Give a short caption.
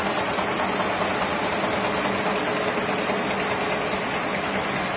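Steady industrial machine noise from a steel-ball grinding machine churning a bed of small steel balls, with a constant hum.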